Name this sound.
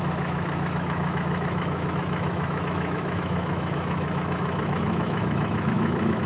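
tractor engine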